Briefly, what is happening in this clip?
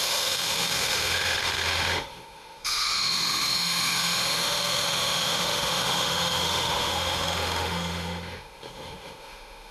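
Turning tool cutting the inside of a wooden bowl spinning on an electric lathe: a loud, rough scraping hiss over the lathe motor's steady hum.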